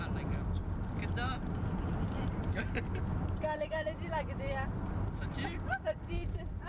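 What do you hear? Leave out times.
Road and engine noise inside a moving car's cabin.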